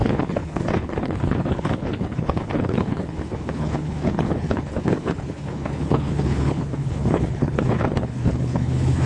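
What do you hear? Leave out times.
Snowmobile engine running steadily while under way, with wind buffeting the microphone.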